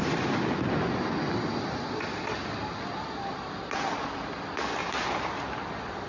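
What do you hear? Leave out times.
A series of about nine sharp bangs at irregular intervals, echoing across open ground.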